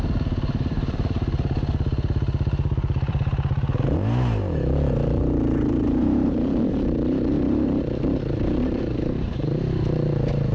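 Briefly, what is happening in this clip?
Enduro dirt bike engine running hard under load, the revs rising and falling with the throttle as it rides.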